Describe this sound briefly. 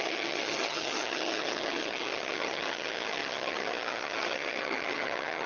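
Several 500 cc single-cylinder speedway bikes racing together, their engines running hard with many overlapping engine notes whose pitch wavers slightly as they go round the track.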